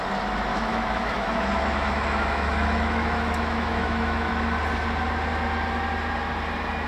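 Tka7 rail truck's diesel engine running steadily as the vehicle drives along the track, its low note shifting about one and a half seconds in, with a faint whine that slowly rises in pitch.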